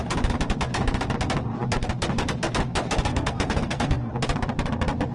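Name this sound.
car exhaust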